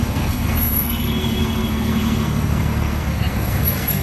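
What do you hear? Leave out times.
Road traffic with a large vehicle's engine running close by: a steady low rumble.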